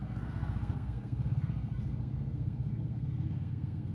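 Low, steady rumble of an engine running, a little louder from about a second in.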